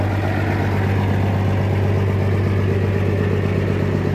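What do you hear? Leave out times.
Small truck's engine idling steadily.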